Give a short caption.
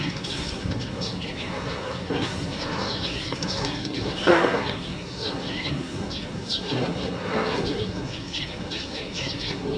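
A shovel scooping and tossing brewing grain on a floor, a few separate strokes.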